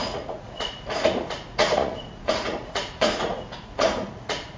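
3/8-inch ratchet and 3/4-inch deep-well socket working the front deck-hanger nut on a riding mower: a string of sharp metallic clicks and clinks with a light ring, about two to three a second. The nut is being turned to raise and level the mower deck.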